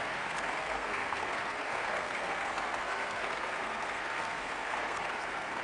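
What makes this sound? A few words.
applause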